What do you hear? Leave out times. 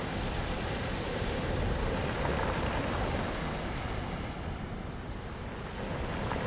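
Ocean surf.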